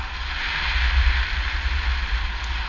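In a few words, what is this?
skis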